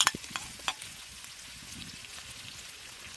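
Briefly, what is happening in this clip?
Food frying in hot oil.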